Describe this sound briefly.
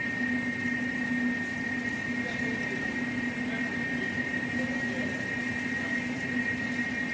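Industrial IQF freezer line running: a steady, loud machine noise with a constant high whine and a low hum.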